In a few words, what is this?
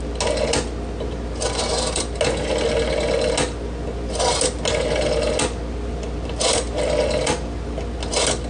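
rotary phone dial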